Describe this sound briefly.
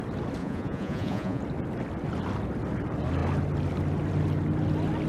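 Steady rush of river water flowing over shallows, with wind knocking on the microphone in a few low thumps.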